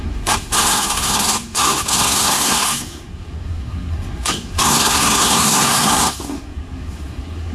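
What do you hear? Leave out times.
Cordless drill-driver backing screws out of a metal cover panel. It runs in several short bursts.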